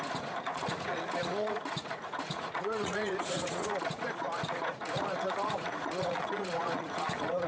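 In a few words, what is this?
stationary engine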